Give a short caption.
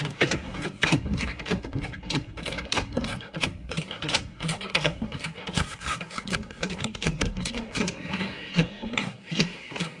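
Rapid, steady run of metallic ratcheting clicks and rattles from a hand-worked tool on a car, over a steady low hum.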